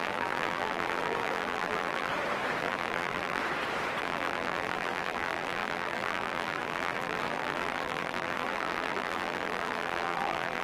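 Large audience applauding steadily, the clapping dying down near the end.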